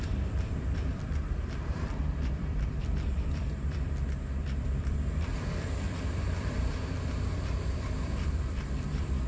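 Steady low in-cabin rumble of a Mitsubishi i kei car being driven, its small three-cylinder engine running under way along with road and tyre noise.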